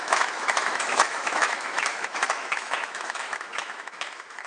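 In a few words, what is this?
audience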